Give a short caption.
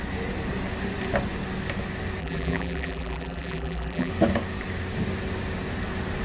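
A steady mechanical hum, as of a small running motor.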